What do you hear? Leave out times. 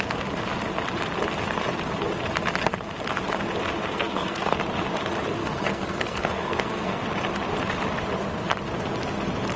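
Lectric XP Lite e-bike ridden over a dirt and gravel track.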